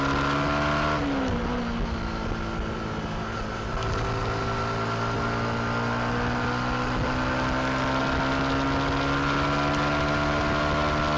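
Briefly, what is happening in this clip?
Yamaha YZF R125's 125 cc single-cylinder four-stroke engine at high revs, heard from on board the bike.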